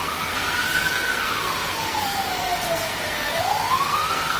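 An emergency-vehicle siren wailing: its pitch rises over about a second, falls slowly for a couple of seconds, then rises again near the end, over a steady hiss.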